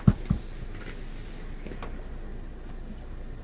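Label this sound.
iron and fabric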